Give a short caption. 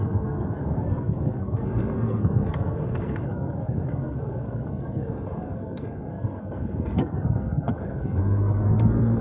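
Car engine and road noise heard from inside the cabin while driving slowly in city traffic.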